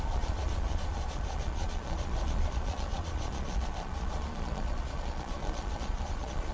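Prismacolor coloured pencil shading on paper: faint, quick back-and-forth strokes scratching in a steady rhythm, several a second.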